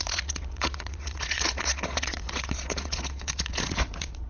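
Foil wrapper of a Pokémon trading card booster pack crinkling and tearing as it is torn open by hand: quick, irregular crackles that die down near the end.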